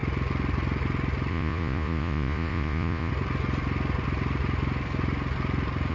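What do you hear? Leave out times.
Small engine of a walk-behind power tiller running steadily at idle, an even low drone.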